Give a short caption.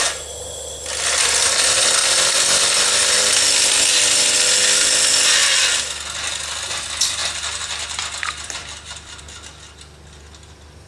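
Wilesco model steam tractor's engine run on compressed air as a function test.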